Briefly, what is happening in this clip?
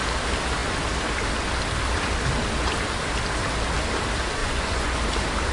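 Thunderstorm: steady rain falling.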